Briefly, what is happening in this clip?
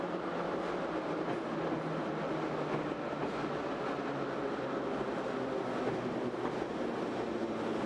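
81-717/714 metro train arriving at a station platform: the wheels run loudly on the rails, and a whine of several tones falls steadily in pitch as the train slows.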